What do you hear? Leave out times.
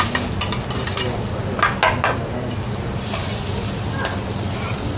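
Food frying and sizzling in a hot pan, with utensils clicking and scraping against it as it is stirred.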